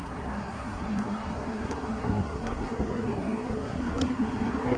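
A steady motor hum, most likely from a vehicle engine, with wind rumbling on the phone's microphone.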